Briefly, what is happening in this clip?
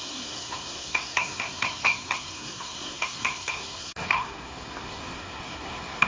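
Wood carvers' chisels being driven into a relief panel with a wooden mallet: sharp, slightly ringing wooden knocks in quick runs of four to six strokes, with pauses between runs.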